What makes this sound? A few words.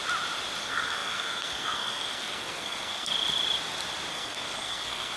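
campfire pot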